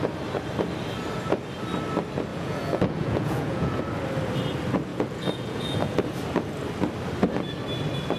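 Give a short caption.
Aerial fireworks bursting at a distance: many sharp bangs and pops over a steady din of city traffic and crowd. A few held high tones sound now and then.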